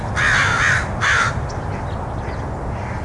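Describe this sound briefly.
Crows cawing.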